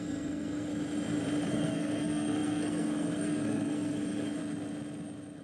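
Aircraft engine running with a steady drone, fading out near the end.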